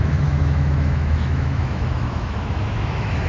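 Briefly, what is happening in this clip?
Freight train rolling past with a steady rumble of railcars on the track.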